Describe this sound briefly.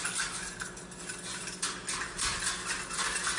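Red plastic cups and small toy pieces on a hanging cage toy clattering as a caique parrot bashes and tumbles among them.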